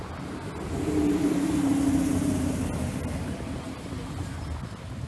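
Ford performance car's exhaust as the car drives past: a steady engine note swells about a second in and fades after about three seconds, over a low rumble.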